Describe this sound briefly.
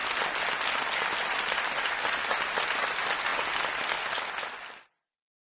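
Audience applauding.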